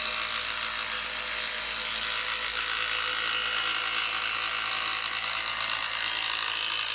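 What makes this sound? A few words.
jigsaw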